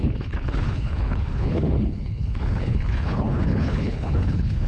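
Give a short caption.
Mountain bike descending a dirt trail at speed: steady wind buffeting on the action camera's microphone, with tyre and frame rattle over rough ground.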